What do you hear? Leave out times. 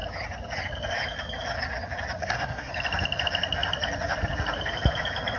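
Spring frog chorus in a wetland pond: a dense, continuous chatter of many frogs calling at once.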